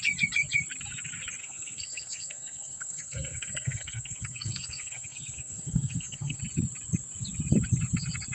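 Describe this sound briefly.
A steady high insect drone runs throughout.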